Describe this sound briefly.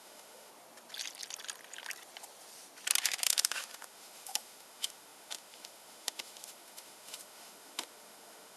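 MRE instant-cappuccino drink pouch crinkling and rustling in several short bursts as it is handled, with scattered sharp clicks between the bursts.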